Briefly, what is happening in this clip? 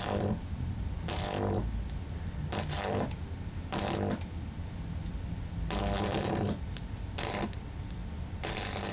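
High-voltage arcs from a 1000 W microwave oven transformer, current-limited by a series microwave capacitor, burning across a circuit board: irregular crackling bursts over a steady mains transformer hum.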